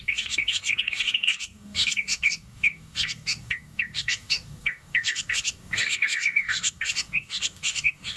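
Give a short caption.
Yellow-vented bulbuls calling in a noisy, unbroken run of rapid chattering notes: a bulbul lure call.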